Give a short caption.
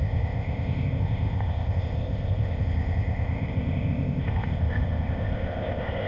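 Kawasaki D-Tracker supermoto's single-cylinder four-stroke engine, heard close up from a camera mounted on the bike.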